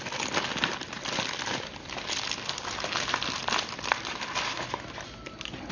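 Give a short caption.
Thin clear plastic bag crinkling and crackling as it is handled and pulled off a potted plant, with many small sharp crackles.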